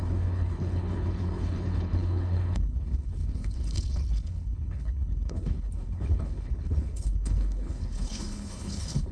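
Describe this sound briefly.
Low, steady engine and road drone heard from inside a moving car's cabin.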